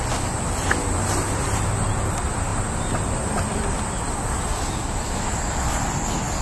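Insects chirring in one steady high-pitched drone, over a low rumble on the microphone and a few faint clicks.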